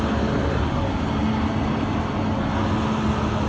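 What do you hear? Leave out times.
Commercial countertop blender running steadily, a constant motor whirr with a low hum, while it mixes a mint margarita.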